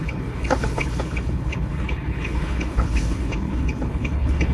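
Low steady rumble inside a car's cabin, with faint quick regular ticking and a few light clicks over it.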